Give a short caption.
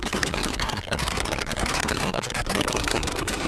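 Sport motorcycle at track speed: loud wind rushing over the microphone.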